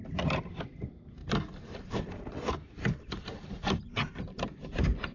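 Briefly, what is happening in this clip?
Irregular clicks, taps and knocks of a screwdriver prying and working at the plastic trim of a Porsche Panamera's rear door panel.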